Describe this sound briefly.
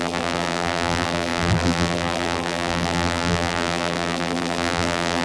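Ocean surf breaking on a sandy beach, a steady wash of noise.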